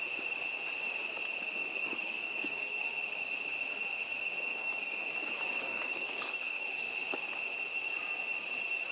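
A steady, high-pitched drone of insects that never breaks, with a few faint clicks in the middle.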